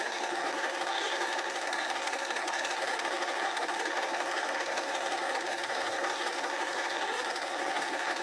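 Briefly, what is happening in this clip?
Cine film projector running.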